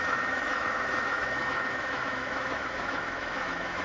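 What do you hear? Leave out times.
Kenwood food processor running steadily at speed, a high whine over a rushing whir, as it purées basil, pine nuts, garlic and oil into pesto.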